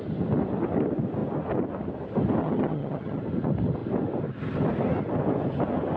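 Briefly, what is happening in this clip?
Wind buffeting the microphone of a moving motorcycle, a steady rushing with frequent gusts, over the motorcycle's engine and road noise.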